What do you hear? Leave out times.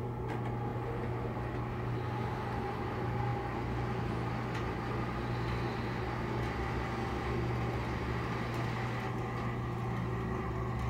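Steady city background noise heard from inside a high-rise room: a constant low hum under the wash of distant street traffic, with faint engine tones drifting slowly in pitch.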